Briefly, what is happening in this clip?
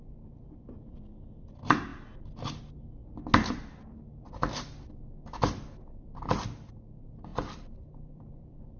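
Kitchen knife chopping firm produce on a thick wooden chopping board.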